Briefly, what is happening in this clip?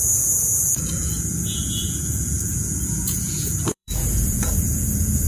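Crickets and other night insects chirring in a steady, high-pitched chorus, with a low rumble underneath.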